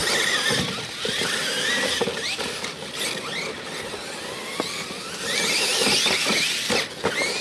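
Electric brushless motors of two Losi LMT R/C monster trucks whining up and down in pitch as they launch about half a second in and race on dirt, tyres spinning and scattering dirt. Several sharp knocks come in the second half.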